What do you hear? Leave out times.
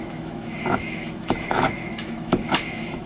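Scattered small pops and clicks from a pan heating on the stove and a knife peeling grilled tomatoes on a cutting board, over a steady kitchen fan hum.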